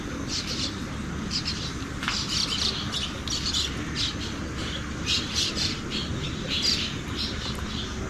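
Small birds chirping: many short, high calls in clusters, faint over a steady low background hum.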